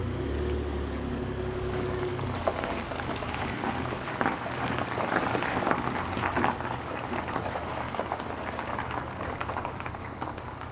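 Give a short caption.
Pickup truck towing a tandem-axle dump trailer rolling slowly past on a gravel driveway, its tyres crunching and crackling over the stones. A low engine hum opens it.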